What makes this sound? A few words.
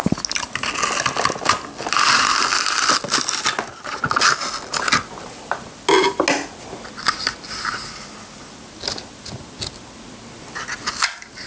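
chewing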